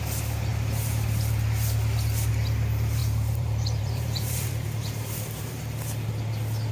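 Steady low engine hum, like a motor idling, with a few faint short high chirps here and there.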